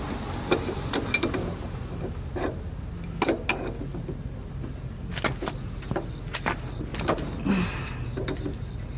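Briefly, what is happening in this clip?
Adjustable steel wrench and brass water valve in a bench vise clinking and scraping as the valve is worked and unscrewed from its fitting: irregular metal clicks and taps in several bunches.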